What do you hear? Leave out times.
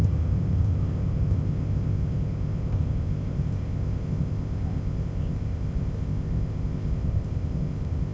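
Steady low rumble inside the cabin of a Boeing 787 airliner moving on the ground, its engines running at low power.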